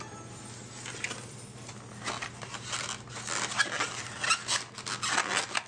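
Polystyrene foam takeout clamshell being handled and its lid pressed shut: a run of squeaky, crackling rubs and clicks, strongest toward the end.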